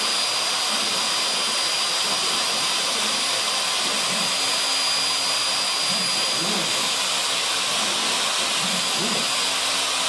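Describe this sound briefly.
Craftsman 2 hp router spinning a 1/16-inch tapered ball-nose bit as a CNC machine profiles lettering in a cedar fence picket: a steady high-pitched whine with hiss.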